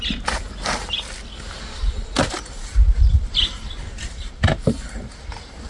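Scattered sharp knocks of a long-handled shovel working wet mud in a wheelbarrow: one loud knock about two seconds in, then two more close together about four and a half seconds in.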